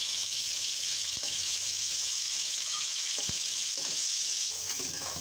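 Raw minced meat sizzling in hot oil and browned onions as it goes into a metal pot, with a steel ladle stirring and knocking against the pot a few times. The sizzle eases a little near the end.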